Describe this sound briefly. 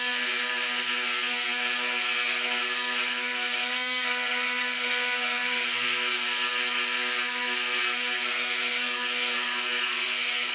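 Electric motor of a flood-damaged Lionel 1065 locomotive running in the hand off its transformer, a steady electric whine, on a bench test of whether it will run again.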